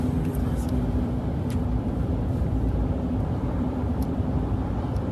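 A car driving: steady low rumble of engine and road noise with an even hum throughout.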